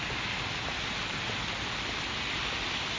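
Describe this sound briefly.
Steady hiss of rain mixed with the rumble of city traffic.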